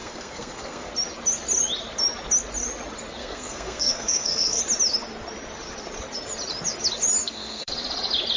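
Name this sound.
bird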